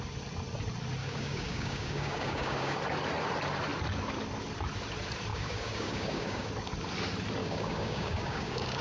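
Sea water sloshing and lapping against the hulls, with a swell of louder splashing about two and a half seconds in, over a steady low hum and a few small knocks.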